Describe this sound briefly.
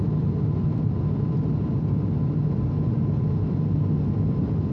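Airliner cabin noise on the approach to land: the steady drone of the engines and rushing airflow heard inside the passenger cabin, a low hum with a faint constant whine above it.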